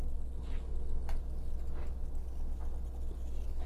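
A few faint clicks and scrapes as a quesadilla is turned over with a fork in a nonstick frying pan, over a steady low hum.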